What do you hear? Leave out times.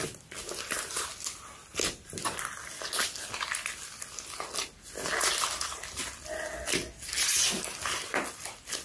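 Slime mixed with foam beads being kneaded and squeezed by hand: irregular sticky crackles, squelches and pops.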